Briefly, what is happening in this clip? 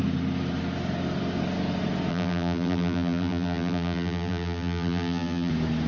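Off-road 4x4 engine running steadily at low revs, its pitch drifting slowly up and down.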